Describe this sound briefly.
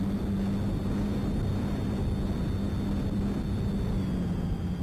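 Electric motor and propeller of a HobbyZone Super Cub RC plane running through the flight, heard from an onboard camera with rushing air noise over it. The steady hum and its high whine step in pitch with throttle changes.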